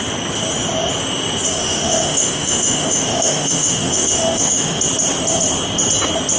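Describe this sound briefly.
Copper-throated sunbirds calling with short, high chips: a female's scattered calls first.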